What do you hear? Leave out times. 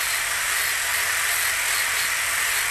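Electric angle grinder running steadily with a high whine, its disc grinding and shaping a wooden saw handle. The sound flickers as the disc bites the wood.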